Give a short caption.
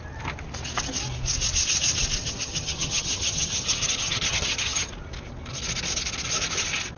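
A sanding sponge rubbed by hand over primer on a car's steel body panel, in quick back-and-forth strokes. It is smoothing the primer coat before the finish paint.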